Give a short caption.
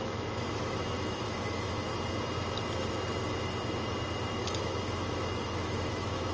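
Steady machine hum and whir with faint high whistling tones, broken by a few sharp metal clicks of a hand tool on copper tubing.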